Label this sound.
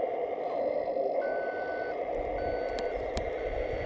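reversing beeper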